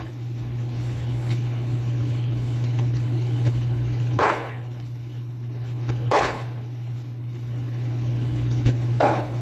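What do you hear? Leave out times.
Meat cleaver chopping raw meat on a thick plastic cutting board.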